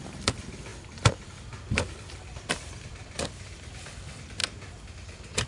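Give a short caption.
Hand hoe chopping into soil between corn rows.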